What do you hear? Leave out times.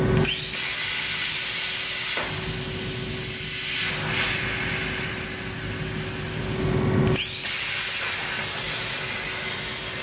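CNC plasma cutter with a Hypertherm torch cutting steel plate: the plasma arc gives a loud steady hiss over a constant low hum. The hiss stops and restarts several times as the torch finishes one cut and pierces the next.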